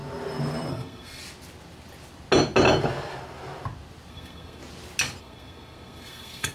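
Polish stoneware pottery being handled and set on wooden shelves: a loud clatter of ceramic a little after three seconds, followed by two lighter clinks near the end.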